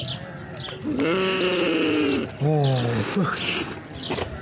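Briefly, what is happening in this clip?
A flock of sheep bleating, many calls overlapping one after another.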